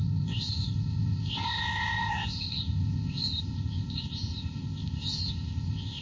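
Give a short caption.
Young gull's begging calls.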